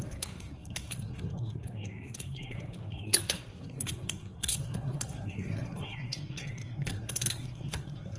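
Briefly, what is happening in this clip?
Scattered sharp clicks and light metallic taps from a socket and extension working a bolt on the hydraulic filter housing under a John Deere 2025R compact tractor, over a low steady hum.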